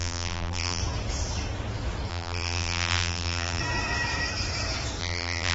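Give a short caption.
Birds chirping and insects calling in a garden.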